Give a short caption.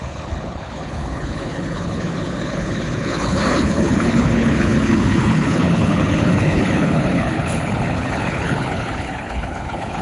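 Hino 700 8x4 tipper truck's diesel engine running as the truck drives slowly past.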